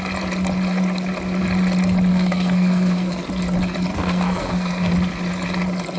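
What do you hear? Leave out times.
Small electric boat motor, a trolling motor, humming steadily with water swishing and trickling along the hull.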